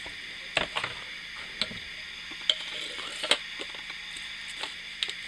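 Scattered clicks and crackles of a plastic blister pack being pulled apart by hand and a sheathed survival knife being handled as it comes out of the packaging.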